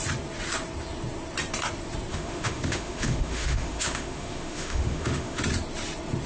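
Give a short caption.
Large tailor's shears cutting through a paper blouse pattern along a curved seam line.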